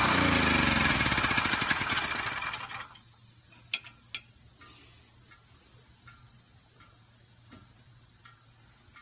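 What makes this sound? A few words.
generator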